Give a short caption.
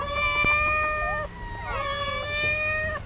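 Several domestic cats meowing at once, overlapping calls following one another with hardly a pause.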